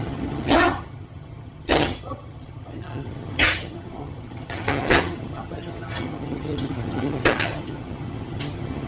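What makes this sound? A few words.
impact wrench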